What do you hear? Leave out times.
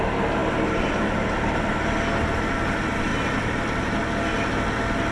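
Tractor diesel engine running steadily.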